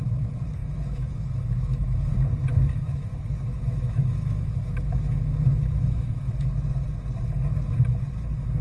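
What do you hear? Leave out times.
Fishing boat's engine running steadily under way.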